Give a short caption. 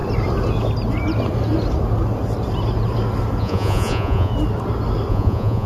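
Birds calling.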